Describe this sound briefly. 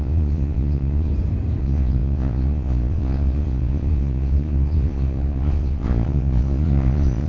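Loaded container flat wagons of a freight train rolling steadily past, a continuous low rumble with occasional short clicks.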